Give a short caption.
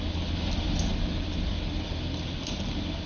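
Sticky glittery kit slime being kneaded and stretched by hand: a few short wet squelches and sticky pops.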